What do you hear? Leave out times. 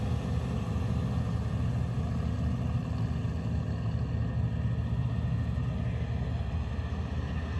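Vishal 435 combine harvester running steadily while it cuts wheat: a continuous low engine drone mixed with the machine's threshing noise.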